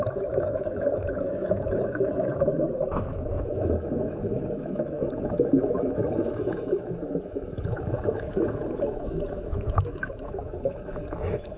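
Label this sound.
scuba bubbles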